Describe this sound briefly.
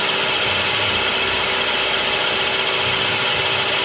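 Milling machine running steadily with a drill chuck, drilling a steel shaft.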